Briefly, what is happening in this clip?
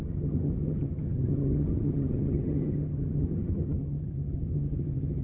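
Honda Forza scooter riding along a dirt road: the engine runs under a heavy rumble of wind and road noise.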